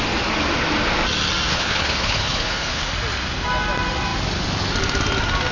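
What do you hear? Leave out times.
Steady street traffic noise with a low rumble of passing vehicles, a few short horn toots and background voices mixed in.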